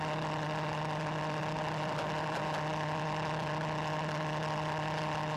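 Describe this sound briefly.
Reed-valve pulse jet engine running continuously, a loud, steady drone held at one low pitch with strong overtones.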